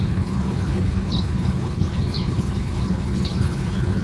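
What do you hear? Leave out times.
Small birds chirping in short, repeated high notes, with an occasional gliding call, over a steady low rumble.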